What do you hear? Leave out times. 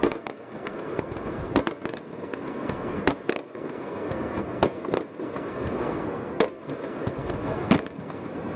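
Aerial fireworks display.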